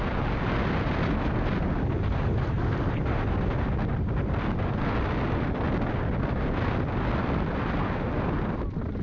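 Strong wind buffeting an action camera's microphone at speed, mixed with the steady rattle and crunch of a Commencal Meta SX mountain bike's tyres and frame over a loose, rocky track.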